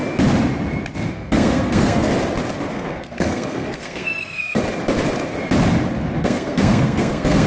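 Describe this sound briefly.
Mascletà: strings of ground-level firecrackers exploding in a dense, continuous barrage of bangs.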